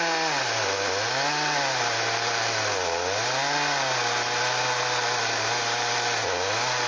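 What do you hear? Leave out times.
Chainsaw on an Alaskan chainsaw mill ripping a 1-inch slab lengthwise from a bitternut hickory log, running under full load.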